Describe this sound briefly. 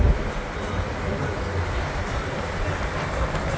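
Ford Mustang Shelby GT500's supercharged 5.2-litre V8 running while the car is driven, with road and tyre noise in the cabin.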